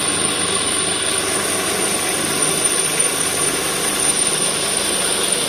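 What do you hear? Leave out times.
Search helicopter flying low overhead.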